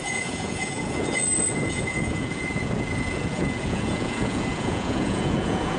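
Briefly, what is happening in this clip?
Kaohsiung Light Rail CAF tram pulling out and rounding a curve.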